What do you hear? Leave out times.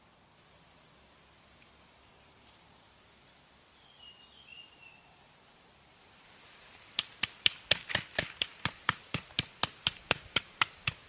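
A heavy knife chopping a raw pig's head on a wooden chopping block.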